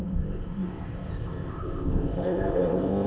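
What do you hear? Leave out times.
Ilmor-built 2024 Chevrolet 2.4-litre turbocharged V6 in an IndyCar running at speed on track.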